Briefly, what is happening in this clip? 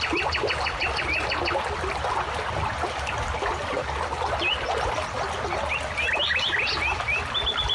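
Small rocky forest stream babbling over low cascades, with birds chirping and calling throughout. Several fast pulsed trills come through.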